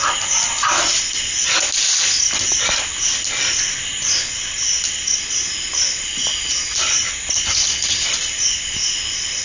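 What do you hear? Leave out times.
Steady, high-pitched chirping of night insects, with a few brief scuffs and taps at intervals.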